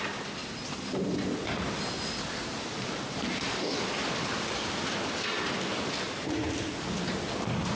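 Steady hiss with irregular soft bumps, rustles and light knocks: handling noise as the altar vessels are moved and cleared.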